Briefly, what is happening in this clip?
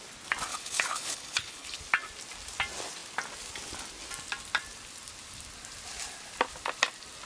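Sliced peppers and red onion sizzling in a hot iron saj pan over a wood fire, with a wooden spoon scraping and knocking against the pan as they are stirred.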